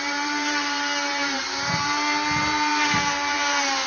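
Corded Dremel rotary tool with a grinding stone running at a steady whine while grinding a dog's nails. Its pitch dips slightly about one and a half seconds in and again near the end.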